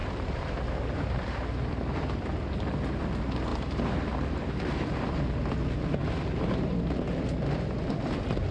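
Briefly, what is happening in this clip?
Microburst storm wind rushing over the sailboat and buffeting the microphone in a dense, steady noise with a strong low rumble, mixed with heavy rain on the cockpit's canvas bimini.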